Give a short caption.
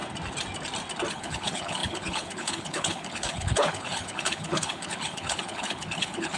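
Treadle-driven straight-stitch sewing machine running steadily through free-motion embroidery, its needle mechanism clattering in fine, rapid ticks.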